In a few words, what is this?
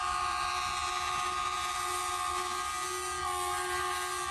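train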